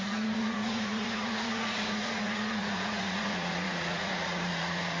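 Super stock pulling tractor's turbocharged engine at full throttle under heavy load, pulling the sled with its front wheels up. The engine note holds steady and high, then sags slightly near the end as the load builds.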